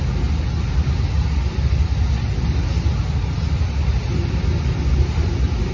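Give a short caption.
Steady low rumble on the deck of a motor yacht at sea.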